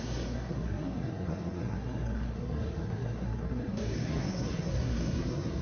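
Steady low rumble of background noise, with a faint hiss on top that fades about half a second in and comes back about two-thirds of the way through; no distinct knocks or clicks.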